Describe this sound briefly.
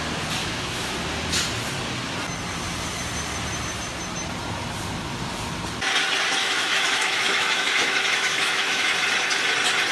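Steady ambient room noise with a low hum and a few faint clicks.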